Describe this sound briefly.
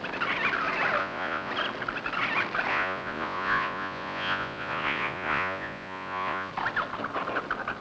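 A swarm of cave bats squeaking and chittering, a dense, continuous high-pitched twittering.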